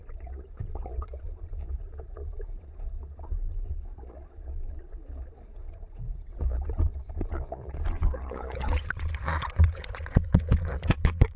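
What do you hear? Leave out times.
Water sloshing and gurgling around a GoPro action camera on a windsurf rig lying in the water, over a steady low rumble of water buffeting the housing.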